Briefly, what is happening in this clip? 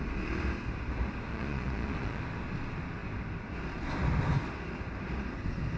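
Yamaha Ténéré 700 motorcycle's parallel-twin engine running steadily while riding, mixed with wind rushing past the microphone, with the engine note swelling briefly a couple of times.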